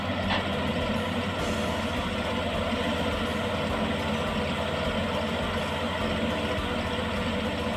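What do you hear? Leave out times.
Yanmar YH850 rice combine harvester's diesel engine and machinery running steadily, a constant, unbroken drone.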